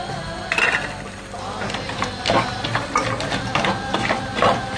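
Wooden spoon stirring green peas in a frying pan, scraping and knocking against the pan in a series of irregular sharp clicks.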